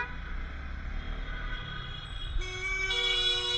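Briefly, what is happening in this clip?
Vehicle horns honking in dense motorcycle and car traffic.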